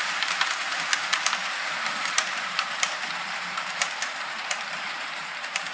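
HO scale model passenger train rolling past on its track: a steady whirring hiss of wheels and motor with irregular sharp clicks, slowly fading as the train moves away.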